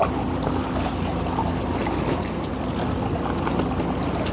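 Low, steady rumble of a small fishing boat at sea, with one light click just after the start.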